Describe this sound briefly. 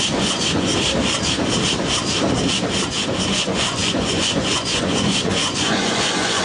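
GWR 52xx-class 2-8-0 tank engine working hard under way, heard close up from the cab side: rapid, even chuffing exhaust beats with the run of the wheels on the rails.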